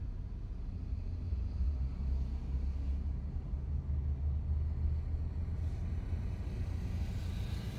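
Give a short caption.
Engine and road noise heard from inside a moving car.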